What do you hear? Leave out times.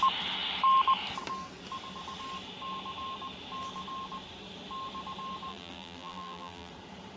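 A local repeater answering through a handheld two-way radio's speaker.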